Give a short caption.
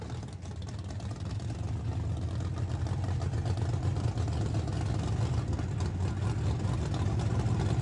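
Drag car engines revving hard.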